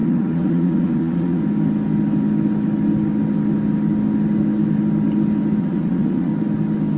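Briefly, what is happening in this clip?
Steady cabin drone of a Boeing 747-400 climbing after takeoff: a low hum of engines and airflow, with faint high steady tones above it.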